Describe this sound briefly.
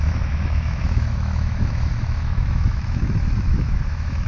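Swaraj 960 FE tractor's three-cylinder diesel engine running steadily under load as it pulls a laser land leveller.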